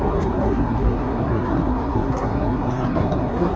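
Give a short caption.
Steady rushing cabin noise of a jet airliner in cruise: the constant drone of engines and airflow, unchanging throughout.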